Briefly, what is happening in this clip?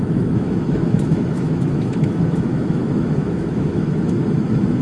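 Car cabin noise while driving on a snow-covered road: a steady low rumble of engine and tyres.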